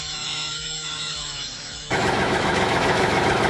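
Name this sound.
electric motor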